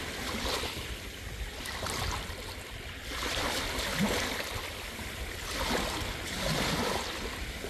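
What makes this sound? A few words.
waves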